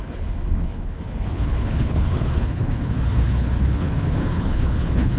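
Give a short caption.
Heavy diesel trucks and cars driving past, with a steady low engine rumble.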